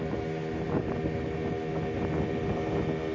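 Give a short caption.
Johnson outboard motor running steadily at cruising speed, pushing a small boat along, with a few brief splashes of water against the hull.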